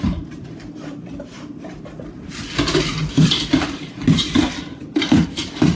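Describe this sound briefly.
Dry kibble rattling and clattering inside a hard plastic treat-dispensing toy as a dog noses and rolls it across the carpet.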